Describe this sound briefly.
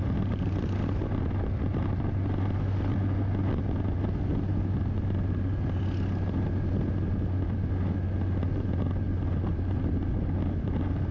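Car driving at a steady speed: even engine and road noise with a strong steady low hum.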